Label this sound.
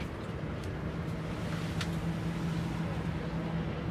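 engine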